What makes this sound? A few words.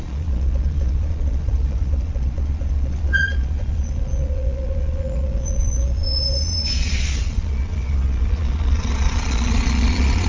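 road traffic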